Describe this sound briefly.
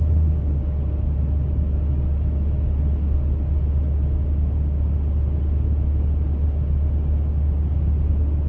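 Car driving at highway speed on a snowy road, heard as a steady low rumble of road and engine noise with a faint steady hum above it.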